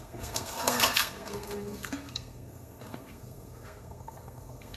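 Light clicks and rattles of a spice jar and plastic measuring spoons being handled over a mixing bowl, mostly in the first two seconds, then quiet room tone.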